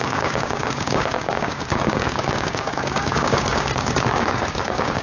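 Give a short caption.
Several paintball markers firing in rapid, continuous streams.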